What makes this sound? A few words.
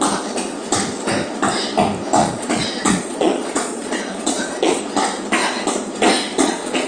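footsteps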